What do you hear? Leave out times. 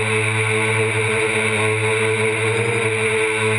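DJI Flame Wheel 450 quadcopter's four brushless motors and propellers running steadily, heard up close from the camera on its frame: a steady drone with a strong held tone that shifts slightly in pitch now and then as the motors adjust.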